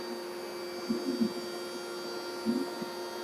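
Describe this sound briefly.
CAMaster Stinger I CNC router cutting plastic with a 3/8-inch end mill: the router motor runs at a steady pitch with dust collection running.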